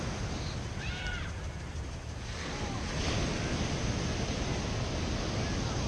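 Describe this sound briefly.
Ocean surf breaking on a sand beach, a steady wash of noise with wind rumbling on the microphone.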